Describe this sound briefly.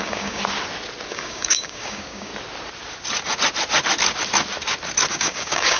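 Leafy conifer branches rustling and scraping as they are handled and dragged.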